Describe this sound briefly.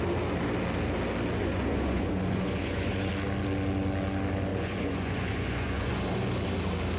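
Zeppelin NT airship's piston engines and propellers running steadily, the pitch of the engines shifting up and down in small steps.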